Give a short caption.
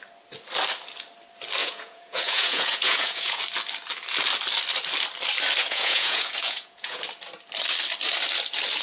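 Polystyrene packing peanuts squeaking and crunching in a cardboard box as hands rummage through them and pull out plastic-wrapped packages, with the wrap crinkling.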